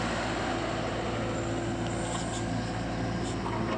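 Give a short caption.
Takeuchi TB290 compact excavator's diesel engine running steadily.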